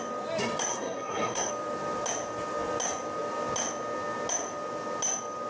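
Evenly spaced metallic knocks, about four strikes every three seconds, each with a short bright ring, over a faint steady hum.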